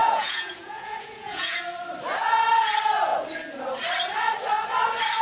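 A group of women singing a chant together in long held notes, with repeated sharp metallic clinks beating along.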